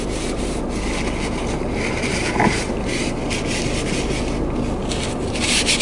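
Paper napkin rubbing on skin as an arm is wiped clean of spilled drink, with a few quick, louder rubbing strokes near the end. A steady hiss runs underneath.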